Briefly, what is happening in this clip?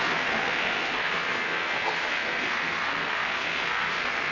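Loud, steady applause from a theatre audience, without a break.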